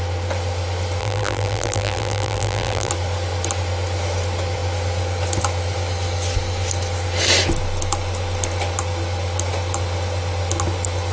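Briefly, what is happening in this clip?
Scattered clicks from a computer mouse and keyboard as shapes are selected and moved, over a steady low electrical hum.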